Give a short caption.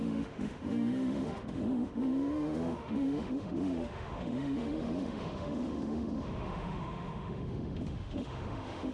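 Beta 300 two-stroke enduro motorcycle engine being ridden, its revs rising and falling constantly as the throttle is opened and closed.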